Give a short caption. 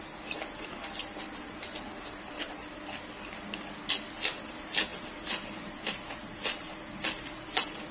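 A steady chorus of crickets chirring, with irregular small clicks and smacks through it from someone eating rice noodles: chewing, and a fork and spoon clinking on a metal plate.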